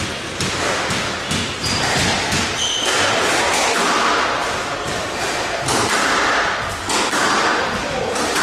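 Squash rally: the hard rubber ball thuds off rackets and the court walls in quick, uneven succession and echoes in the hall. Short high squeaks of shoes on the court floor come between the hits.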